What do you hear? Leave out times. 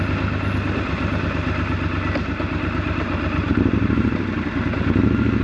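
Triumph Scrambler 1200 XC's parallel-twin engine running under way at city speed.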